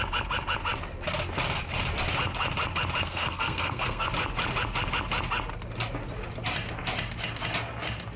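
Airsoft electric gun firing on full auto: a long stream of rapid, evenly spaced shots for about six seconds, then another burst near the end.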